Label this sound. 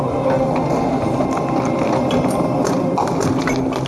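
airsoft gun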